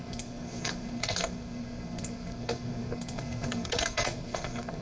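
Scattered clicks on a computer keyboard and mouse, bunched briefly about a second in and again around three and a half seconds in, over a steady low electrical hum.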